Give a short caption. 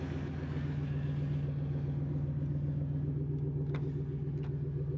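Pontiac Grand Prix GXP's 5.3-litre V8 idling steadily while still cold from the winter weather.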